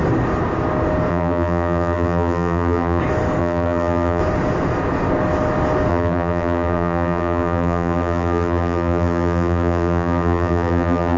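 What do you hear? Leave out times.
Kintetsu 2610 series electric train running, heard from inside motor car Mo 2614: a steady rumble of wheels on rails with a whine from the traction motors and gears.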